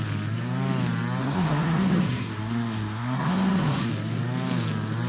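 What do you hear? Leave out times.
String trimmer (whipper snipper) cutting long grass.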